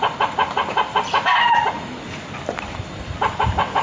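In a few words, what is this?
chicken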